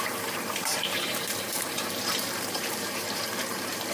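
Eggs sizzling in hot oil in a steel wok, with a sharp knock just under a second in and a few lighter clicks after it.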